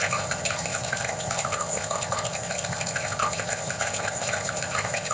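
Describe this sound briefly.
Aquarium water bubbling and trickling steadily, with many small irregular bubble blips over a constant low hum.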